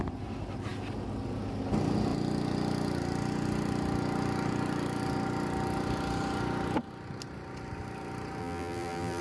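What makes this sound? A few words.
boat engine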